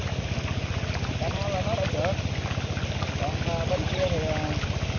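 A small engine running steadily with an even, rapid chug, with faint distant voices over it.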